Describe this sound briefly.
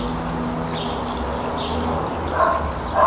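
Wind rustling the leaves of a swaying tree.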